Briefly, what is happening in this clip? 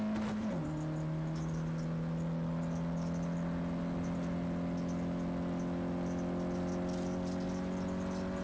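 Citroën Saxo VTS 8V Copa race car's four-cylinder engine at full throttle on track.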